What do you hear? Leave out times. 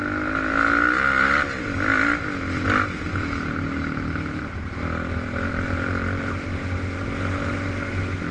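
Suzuki LTZ 400 quad's single-cylinder four-stroke engine running along a trail, revving up and down with throttle changes. Knocks and rattles come from the bumpy ride.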